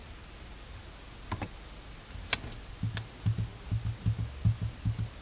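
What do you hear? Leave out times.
Computer keyboard keys being pressed a few at a time, with pauses between, short clicks and dull taps.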